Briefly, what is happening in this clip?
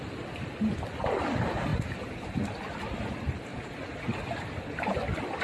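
River water lapping and gurgling around inner tubes drifting on a calm current, with a few brief louder splashes.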